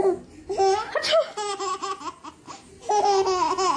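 Baby laughing in short bursts, with a quick rising squeal a little over a second in.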